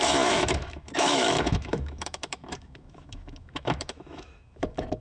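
Milwaukee M12 cordless ratchet with a Torx 40 bit running in two short bursts, about a second apart, as it drives bolts tight. Then come a string of light metallic clicks and rattles from the tool and bit.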